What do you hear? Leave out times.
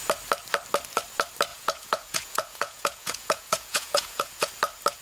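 Wooden pestle pounding red chilies and salt in a wooden mortar.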